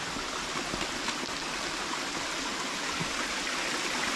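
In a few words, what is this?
stream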